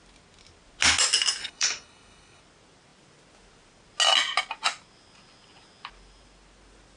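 Metal tools and parts clinking on a workbench: two short clusters of sharp clinks and taps about three seconds apart. A thin ringing follows the second cluster and stops about two seconds later.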